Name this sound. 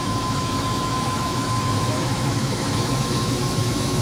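helicopter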